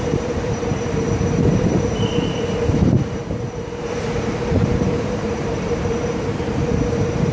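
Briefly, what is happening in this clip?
SMRT C151B metro train moving off along the elevated track.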